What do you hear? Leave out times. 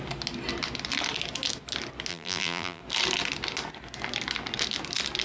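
Clear plastic lollipop wrappers crinkling and tearing in irregular bursts as they are handled and pulled open, with short pauses between.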